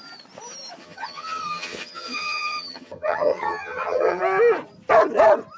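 A pack of sled dogs whining, then howling and yelping together from about two and a half seconds in, several wavering voices at once and loudest near the end.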